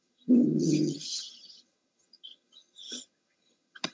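A cavoodle gives a short, low growl about half a second in while a knot in its coat is being teased out with a dematting tool.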